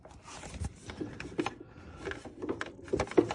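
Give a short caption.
Handling noise: scattered clicks, taps and rustling as a gloved hand feeds a rubber vacuum supply hose down among plastic engine-bay parts.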